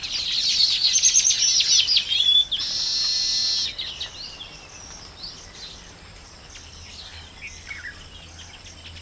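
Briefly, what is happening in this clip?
Colony of baya weavers chattering.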